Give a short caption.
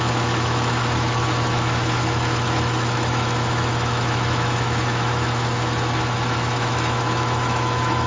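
Milling machine running with its face-milling cutter cutting across the deck of a mini V8 engine block: a steady motor hum with a high whine, unbroken throughout.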